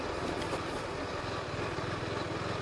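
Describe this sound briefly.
KTM RC 390's single-cylinder engine running at low revs as the bike rides slowly along an unpaved track.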